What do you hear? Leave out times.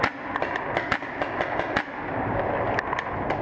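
Paintball markers firing during a game, with paintballs smacking against barrels and rock walls.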